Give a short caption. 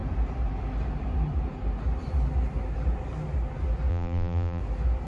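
Diesel engine of a Marcopolo Viaggio 1050 intercity coach running as the coach pulls away.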